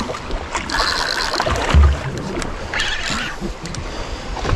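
Water sloshing against the hull of a small open boat, with scattered splashy hisses and one dull low thump about two seconds in.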